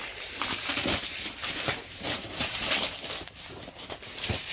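Irregular rustling and crinkling of suit fabric being handled and shown.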